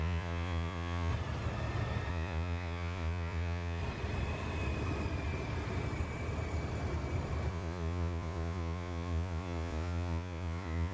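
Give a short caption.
A long column of police motorcycles riding slowly past, their engines making a steady low rumble.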